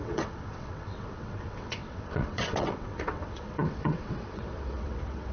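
An olive wood cutting board and its price tag handled on a wooden workbench: a run of light knocks and clicks as the board is touched and shifted by hand, most of them in the first two thirds.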